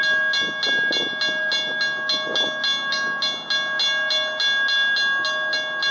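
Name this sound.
crossing bell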